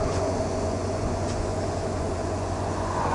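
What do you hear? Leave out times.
Motorcycle engine running at a steady, easy cruise with road and wind noise, heard from on board the bike.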